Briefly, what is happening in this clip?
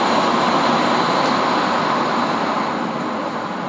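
Steam whistle of class 01 express steam locomotive 01 180.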